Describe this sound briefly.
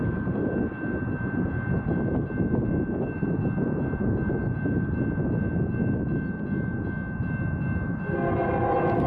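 A Canadian Pacific SD70ACu diesel locomotive rumbling past close by.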